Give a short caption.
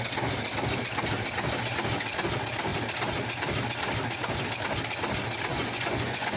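Old horizontal stationary diesel engine with a heavy flywheel, running steadily with an even, regular beat.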